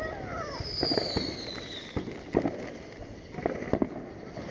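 Fireworks going off around the neighbourhood: a string of sharp pops and bangs, with a high whistle falling in pitch starting about a second in.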